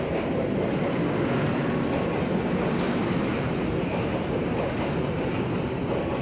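Passenger train rolling past close by along a station platform, a loud, steady rumble of its coaches and wheels on the rails.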